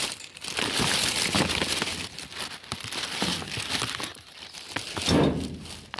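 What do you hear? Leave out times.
Plastic bags crinkling and rustling as they are handled and rummaged through.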